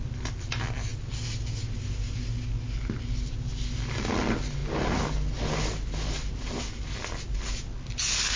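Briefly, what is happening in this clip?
Hands crushing and squeezing cornstarch blocks topped with baking soda, the packed powder crunching and squeaking as it is compressed and crumbled. The sound comes in irregular handfuls.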